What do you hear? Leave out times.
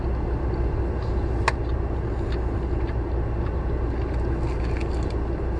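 Steady low rumble inside a car cabin.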